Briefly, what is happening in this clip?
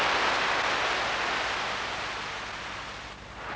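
Sea waves washing in: two long swells of surf.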